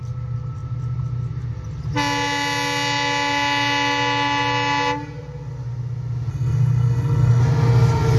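WDP4D diesel locomotive approaching at the head of an express train: a low engine rumble throughout, one long horn blast of about three seconds starting about two seconds in, then the noise of the train growing louder as it draws alongside near the end.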